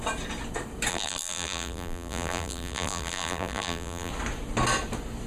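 Dishes and a small metal saucepan clattering in a dishwasher as it is rummaged through: a handful of separate clinks and knocks.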